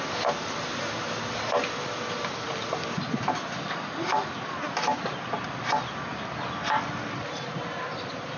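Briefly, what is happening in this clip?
Kitchen knife slicing a peeled carrot into sticks on a wooden chopping board.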